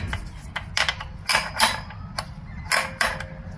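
Irregular sharp metallic clicks and clacks, about a dozen, some in quick pairs, as the parking lock lever and rod are fitted by hand into a CVT transmission case.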